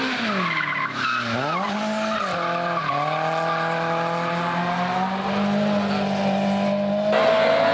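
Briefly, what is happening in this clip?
Rally car engines revving hard as the cars pass at speed, the pitch climbing and dropping again and again through gear changes and lifts off the throttle. Several cars follow one another, with abrupt changes in the sound between them.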